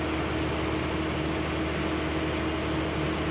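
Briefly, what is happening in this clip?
Running refrigeration plant machinery giving a loud, steady drone with a constant hum.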